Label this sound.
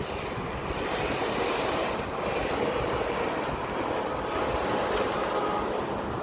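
road traffic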